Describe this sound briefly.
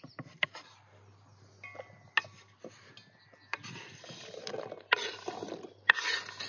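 A kitchen knife chopping cucumber on a wooden cutting board.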